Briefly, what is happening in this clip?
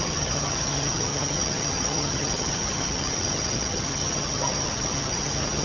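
A steady, high-pitched insect drone that holds one even pitch throughout, over a low rumble.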